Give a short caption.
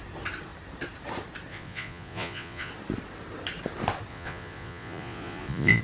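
A fork and spoon clinking against bowls as ingredients are mixed.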